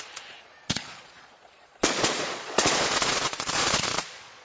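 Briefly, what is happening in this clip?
Consumer 1.4G aerial fireworks going off.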